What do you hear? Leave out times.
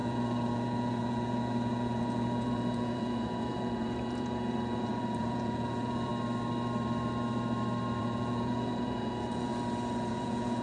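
Electric potter's wheel running steadily under a lump of wet clay being centred: a constant motor hum with a high whine that wavers slightly in pitch as the hands bear down.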